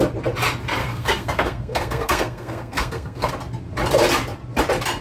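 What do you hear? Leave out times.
Metal pots and pans clattering and clanking as they are rummaged through, in bunches of knocks.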